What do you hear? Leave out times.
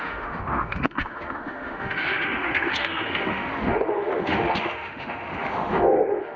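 Breaking whitewater rushing and splashing around a camera held at the waterline.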